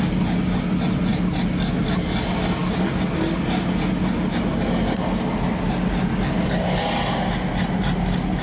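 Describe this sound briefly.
Duramax LLY 6.6-litre V8 turbodiesel of a lifted 2004 pickup with a 5-inch exhaust, running steadily at low speed, heard from inside the cab as a constant low hum with rumble and no revving.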